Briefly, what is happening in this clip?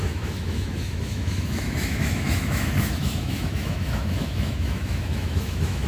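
Florida East Coast freight train rolling past close by.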